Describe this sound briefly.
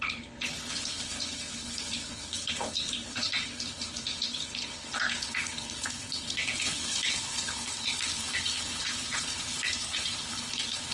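Frozen, cornstarch-coated potato strips frying in hot oil.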